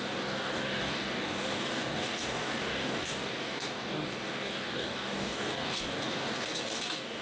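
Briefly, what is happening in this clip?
A John Deere 2038R's three-cylinder diesel runs steadily at raised throttle.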